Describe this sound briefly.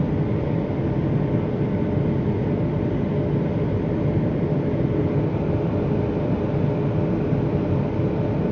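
Steady cabin noise of a Boeing 757-200 descending on approach, heard from a window seat beside the engine: the rush of airflow with the hum of the Pratt & Whitney PW2037 turbofan.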